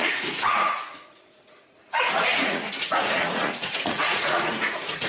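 A husky puppy and a yorkie-poo barking as they play-fight, with a near-silent pause of about a second shortly after the start.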